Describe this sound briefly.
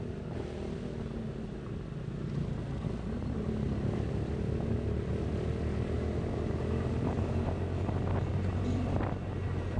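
Kymco Xtown 300i maxi scooter's single-cylinder engine running steadily as it climbs, with heavy wind buffeting on the microphone.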